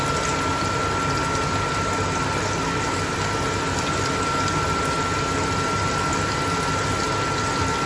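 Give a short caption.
Breaded fish fillets deep-frying in hot oil in a frying pan, a steady sizzle throughout.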